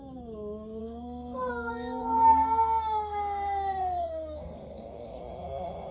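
Two cats, a tabby and a black-and-white tuxedo stray, caterwauling at each other in a territorial standoff: long, slowly gliding yowls, the two voices overlapping, a low one and a higher one that slides down. About four and a half seconds in the yowling turns rough and noisy.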